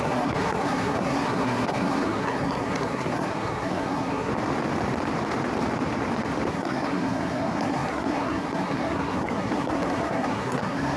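Heavy rain falling on a tent: a steady rush with many sharp ticks of single drops striking the fabric.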